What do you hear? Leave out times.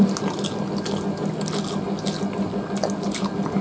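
Wet eating sounds of hands mixing rice and curry on steel plates and of chewing, over a steady hiss, with a few light clicks of fingers on the metal plates.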